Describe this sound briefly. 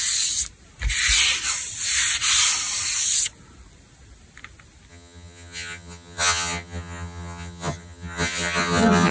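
Hands rubbing a sheet of paper pressed onto a gel printing plate: a long run of separate dry, hissing strokes that burnish the paper so it lifts the paint off the plate.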